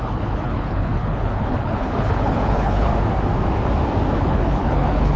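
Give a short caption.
City street traffic.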